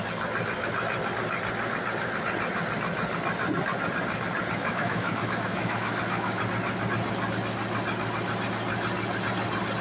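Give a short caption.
Large band sawmill running, its blade sawing lengthwise through a big trembesi (rain tree) log.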